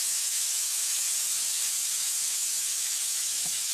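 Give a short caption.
Marinated mutton hitting hot oil in a metal kadai.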